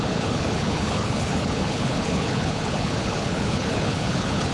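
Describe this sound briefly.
Steady road and engine noise inside the cabin of a moving vehicle, a constant rushing hum.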